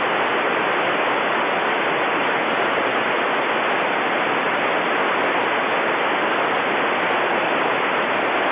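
FM radio receiver static: a steady, loud hiss with no signal under it, as the ISS downlink carrier is lost between transmissions. It switches on suddenly and cuts off suddenly near the end when the signal returns.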